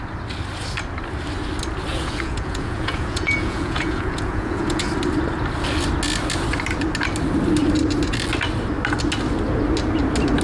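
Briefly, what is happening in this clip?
A long extension pole clicking and scraping against the rough bark of a large tree trunk as it is pushed upward, over a steady outdoor rumble.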